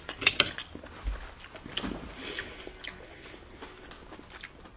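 A metal fork clinks and scrapes against plates and steamed clam shells. There are several sharp clinks, and the loudest come in a quick pair about half a second in.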